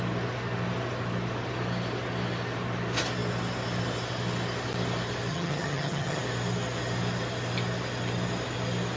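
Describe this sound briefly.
Steady low hum of a rolled-ice-cream cold plate's refrigeration compressor.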